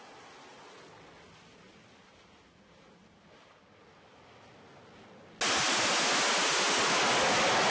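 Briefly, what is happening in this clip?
F-35B Lightning II jet engine running on the flight deck.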